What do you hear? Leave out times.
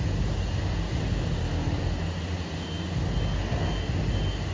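High-pressure wand at a self-serve car wash spraying water onto a car, a steady hissing spray over a continuous low rumble.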